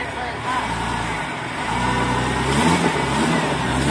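Jeep Wrangler Rubicon's engine under load as it crawls over tree roots with a rear tyre hung up, rising in pitch about three seconds in.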